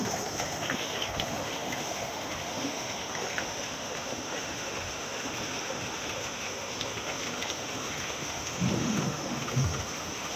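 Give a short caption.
Heavy rain pouring steadily, a dense even hiss with scattered drops ticking on nearby surfaces.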